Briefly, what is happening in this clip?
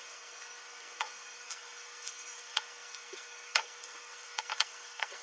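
Scattered light clicks and taps of resin eggs and a resin brush being handled at a silicone tray.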